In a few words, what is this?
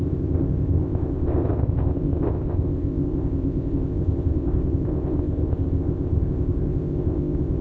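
jet boat engine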